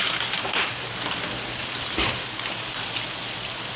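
Onions sautéing in a pan with a steady frying hiss, and a few sharp clicks of a metal spoon against a ceramic bowl as a sauce of fish sauce, sugar and ginger is stirred.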